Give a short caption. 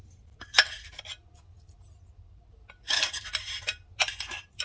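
A series of kitchen sounds.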